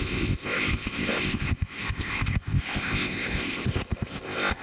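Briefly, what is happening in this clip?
Motocross bike's engine racing under the rider, heard close up from the helmet: the pitch climbs and falls with the throttle, and the sound drops out briefly many times as the throttle is chopped.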